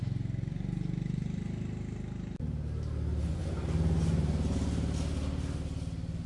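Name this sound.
engine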